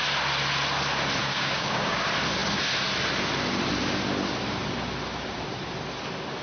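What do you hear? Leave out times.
Four Allison T56 turboprop engines of a Lockheed C-130H Hercules at takeoff power during the takeoff roll: a loud rushing noise over a low propeller drone.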